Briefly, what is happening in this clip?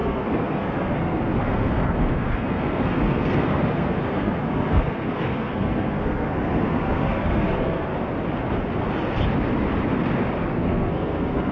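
Whitewater of the Ötztaler Ache rushing steadily and loudly around a kayak.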